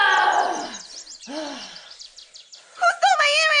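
A woman's high-pitched, drawn-out cry of dismay that slides down in pitch, a short cry about one and a half seconds in, then another long wailing cry near the end that drops away.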